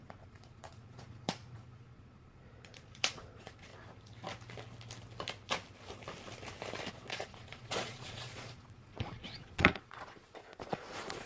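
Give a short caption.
Plastic shrink-wrap being torn and peeled off a Blu-ray case.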